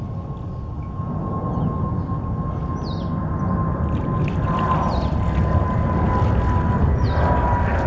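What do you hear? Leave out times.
An aircraft passing overhead.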